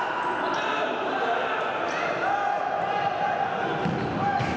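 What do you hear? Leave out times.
Futsal ball being kicked and bouncing on a sports-hall floor, with players shouting, all echoing in a large hall.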